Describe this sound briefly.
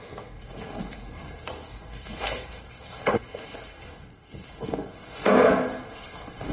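Tie-down straps being undone from their ratchet buckles on a wooden motorcycle shipping crate: scattered small clicks and strap rustling.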